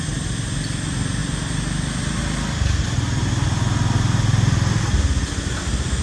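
Low engine rumble of a passing motor vehicle, swelling from about three seconds in and easing off near the end, over a steady faint hiss.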